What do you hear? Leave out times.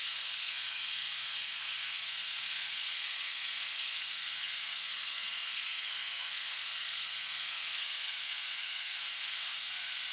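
Hand-held spray gun fed by air through a hose, hissing steadily as it sprays a chrome coating onto a wine glass.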